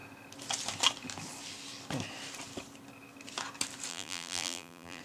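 Paper and cardboard rustling and crinkling as hands handle a leaflet and rummage in a small cardboard box, with a few light knocks.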